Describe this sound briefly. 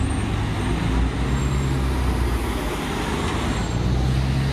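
Town road traffic with diesel buses and cars running and passing.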